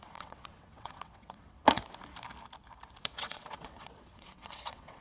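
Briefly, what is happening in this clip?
Light metallic clicks and scrapes of a chrome draw latch on an aluminium cue case being closed and locked with a small key, with three sharper, louder clicks among them.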